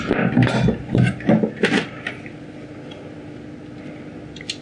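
Wire stripper being picked up and handled: a quick run of clattering knocks and clicks over about two seconds, then a few faint ticks near the end.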